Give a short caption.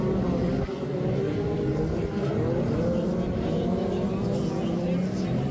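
Several BriSCA F2 stock car engines running together, their pitch rising and falling as the cars rev up and ease off.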